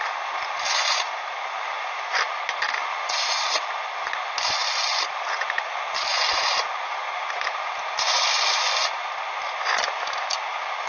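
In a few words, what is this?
arc welder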